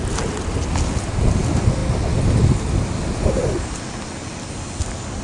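Wind buffeting the camera microphone: a low, uneven rumble that swells between about a half and two and a half seconds in.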